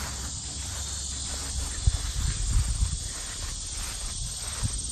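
Steady high-pitched insect chorus, which is taken for cicadas. A few low thumps come about two to three seconds in.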